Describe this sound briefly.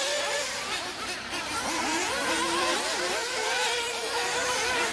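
Several nitro RC off-road cars' small two-stroke glow-fuel engines buzzing together. Their overlapping pitches keep rising and falling as the cars throttle up and back off.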